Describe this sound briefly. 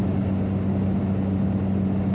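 Steady drone of a seaplane's engine and propeller in cruising flight, heard from inside the cabin: a loud, even low hum that does not change.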